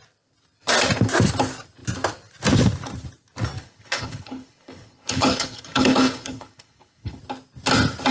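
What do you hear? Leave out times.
Hand screwdriver driving screws into a ceiling fan's metal motor housing.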